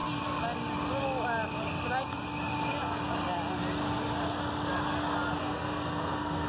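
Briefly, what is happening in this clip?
Fairground ride machinery running: a steady low rumble with a humming tone over it, and people talking in the background.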